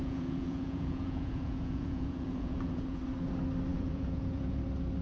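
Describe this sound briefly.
Volvo FMX truck's diesel engine running while driving, a steady low drone that holds one pitch throughout.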